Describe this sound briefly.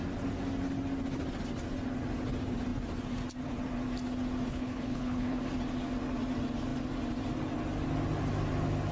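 Road vehicle in motion on a motorway, heard from inside: a steady engine drone with tyre and road noise.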